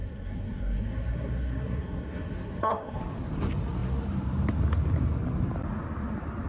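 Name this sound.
car horn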